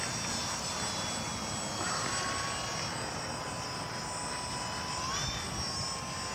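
Electric motor and propeller of a small foam RC airplane in flight, a thin steady whine that rises in pitch about five seconds in as the plane climbs. The sound cuts off abruptly near the end.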